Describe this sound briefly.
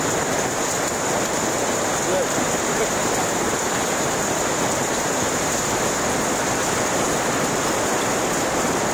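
Heavy hail falling with rain.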